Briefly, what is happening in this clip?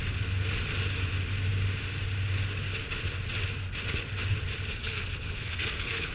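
Steady rush of wind and tyre noise from a car driving at cruising speed, picked up by a camera mounted outside on the car, over a low engine drone.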